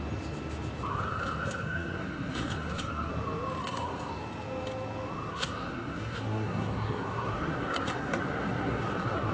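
A siren wailing, its pitch slowly rising and falling in two long sweeps, starting about half a second in. Over it, a few sharp clicks of a carving knife cutting into a wooden lure.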